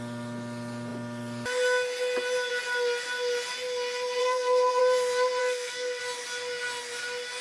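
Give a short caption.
Electric power-tool motors running steadily: a low electric hum.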